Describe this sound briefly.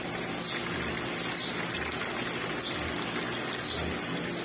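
Hot water pouring from a kettle into a stainless steel basin, a steady splashing stream.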